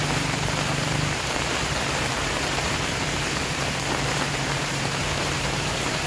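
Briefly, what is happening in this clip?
Steady rain falling on wet paved ground and plant leaves: an even, unbroken hiss of drops.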